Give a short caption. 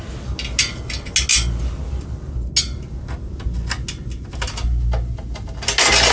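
Metal louvred vent grille being handled and set into a wall opening.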